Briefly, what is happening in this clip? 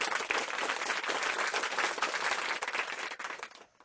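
Applause.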